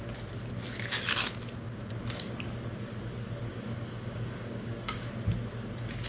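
Paper wrapping crinkling and tearing in short rustles as it is peeled off a MacBook power adapter, over a steady low hum.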